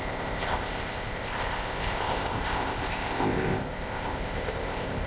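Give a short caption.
A vehicle driving slowly over a rough dirt track, heard from inside the cabin: a steady rumble of engine and tyres.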